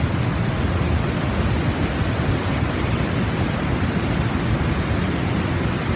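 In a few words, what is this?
river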